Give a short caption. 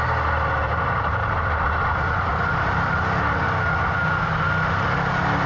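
A dirt modified's GM 602 crate V8 heard from inside the cockpit at racing speed.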